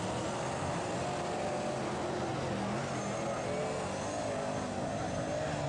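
Engines of several winged sprint cars running around a dirt speedway oval, their pitch wavering up and down as the drivers work the throttle.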